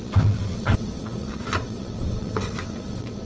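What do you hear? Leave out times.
Kitchen tongs clicking and tapping as fried breaded medallions are lifted and set into a plastic food container: a scattering of light, irregular clicks and knocks over a low steady hum.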